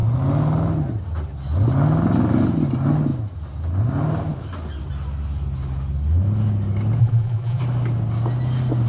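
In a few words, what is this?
jeep engine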